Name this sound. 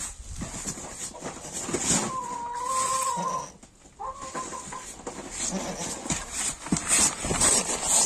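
rooster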